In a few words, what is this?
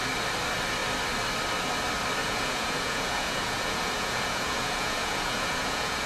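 hair dryer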